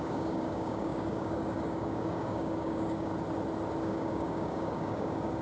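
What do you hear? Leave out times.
Class 37 diesel locomotive's English Electric V12 engine idling with a steady hum and a held tone.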